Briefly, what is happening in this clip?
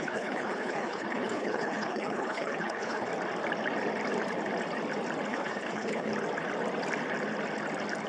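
Steady rushing of flowing water: an even hiss that holds with no distinct events.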